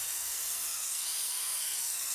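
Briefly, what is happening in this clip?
Cordless drill running continuously as it bores a pilot hole into a tree trunk for a 3/4-inch lag bolt, a steady whine whose pitch dips and recovers a few times.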